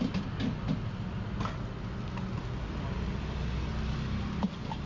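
Steady low rumble with a few sharp clicks over it.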